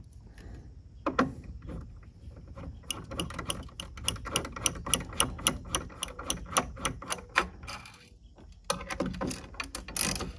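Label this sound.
ratchet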